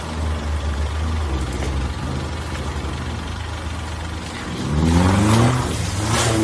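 A 4x4 SUV's engine running, then revving up hard twice as the vehicle drives into a river, with water splashing around it near the end.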